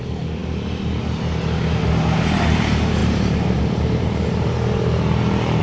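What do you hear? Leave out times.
Road traffic.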